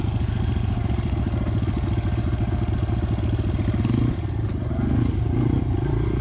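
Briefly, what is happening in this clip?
Dirt bike engine running under way, heard close up. Its note rises and falls with the throttle.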